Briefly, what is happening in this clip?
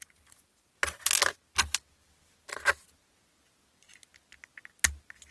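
Small hard plastic model-kit parts handled and pressed together by hand: scattered light clicks and rattles.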